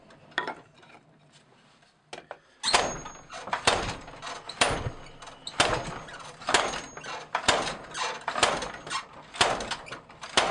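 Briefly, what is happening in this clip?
Hot steel being hand-forged on an anvil. First comes a long run of irregular heavy blows on a handled top tool set on the red-hot blade.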